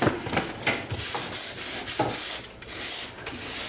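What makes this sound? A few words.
sandpaper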